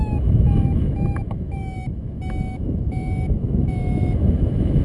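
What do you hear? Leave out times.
A paragliding variometer beeping over wind buffeting the microphone.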